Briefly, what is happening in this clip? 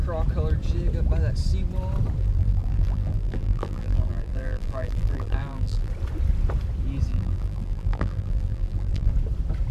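Wind blowing on the microphone: a steady low rumble.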